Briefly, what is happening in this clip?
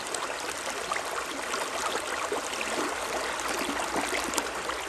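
The Spree river rushing: a steady, even water noise.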